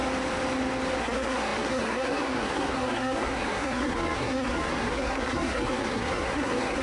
Kaohsiung Station - the train noise
Before starting the train noise, Sony ECM-MS907, Sony Hi-MD MZ-RH1
高雄市 (Kaohsiung City), 中華民國, 25 February